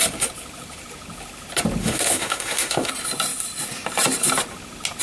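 Soaked rattan stakes being handled and pushed through the holes of a wooden basket base: scattered light clicks and taps with some rustling, more of them in the second half.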